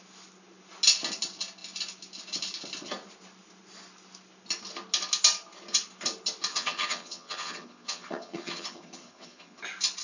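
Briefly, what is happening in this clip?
Irregular metallic clinks and rattles of bolts, washers and hand tools being handled as a rubber centre seal is bolted onto a snow plow blade's hinge, over a faint steady hum.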